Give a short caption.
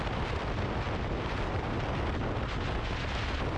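Loud, steady wind buffeting on the microphone as a Royal Enfield Continental GT 650 is ridden at high speed, its 648 cc parallel-twin engine running beneath the wind noise.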